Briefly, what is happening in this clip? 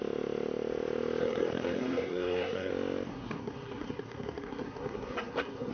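Suzuki Satria FU's single-cylinder engine under acceleration.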